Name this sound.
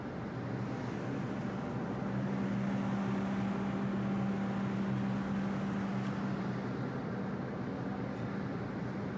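subway train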